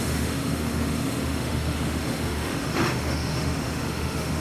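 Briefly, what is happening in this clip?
Steady low mechanical hum of restaurant kitchen machinery.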